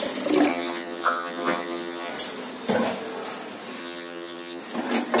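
Cooking oil poured from a plastic bottle into a non-stick frying pan, with scattered light knocks and clinks of the pan and kitchenware, some ringing briefly.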